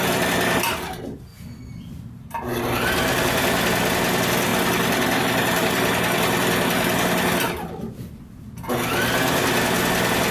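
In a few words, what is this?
sewing machine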